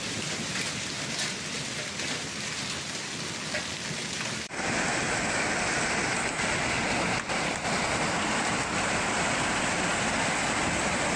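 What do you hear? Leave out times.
Hailstorm: hailstones and heavy rain pelting down, a dense loud patter full of sharp individual hits. The sound changes abruptly several times, and one quieter stretch lets single hailstone strikes stand out.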